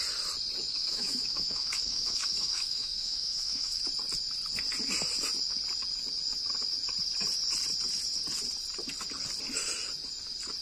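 Steady high-pitched chirring of night insects, with soft scattered clicks and smacks of eating by hand: fingers mixing rice and fish on a plate, and chewing.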